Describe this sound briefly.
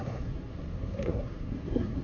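Wind on the microphone and water slapping against the hull of a drifting jet ski.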